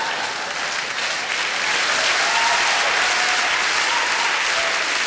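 Large theatre audience applauding steadily, swelling slightly about one and a half seconds in.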